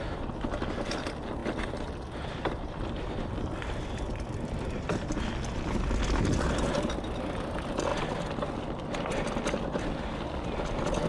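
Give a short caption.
Riding along a dirt trail: steady wind buffeting the microphone, with rattling and a few sharp knocks over rough ground.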